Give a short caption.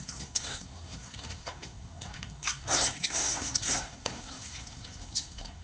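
Close-up eating sounds.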